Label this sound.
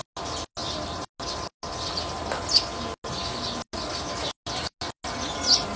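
bird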